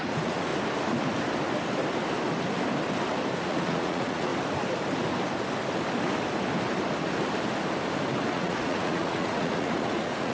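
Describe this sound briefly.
Fast-flowing mountain creek full of snowmelt, rushing steadily under overhanging snow banks.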